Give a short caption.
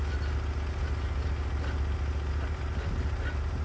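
Engine of a Norwood HD36v2 portable sawmill running steadily with a deep hum.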